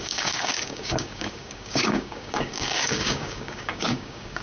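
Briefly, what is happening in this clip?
Fingers pressing, poking and stretching thick glossy slime with foam beads mixed in, giving irregular sharp pops, clicks and crackles in clusters.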